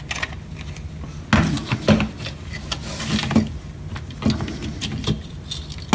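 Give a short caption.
Scattered light clicks and taps of a small screwdriver and fingers working on the plastic housing and circuit board of a Hantek CC-65 current clamp as the board is lifted loose.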